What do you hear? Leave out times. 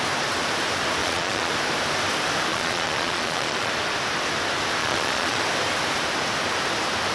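Heavy thunderstorm rain pouring down in a dense, steady hiss.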